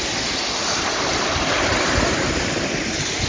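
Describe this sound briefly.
Small waves breaking and washing up a pebble beach.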